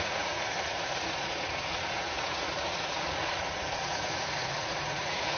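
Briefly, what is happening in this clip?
Rice vermicelli and vegetables sizzling steadily in an oiled frying pan as they are stir-fried.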